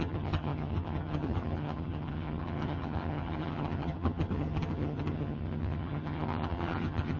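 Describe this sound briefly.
Fireworks display going off without a break.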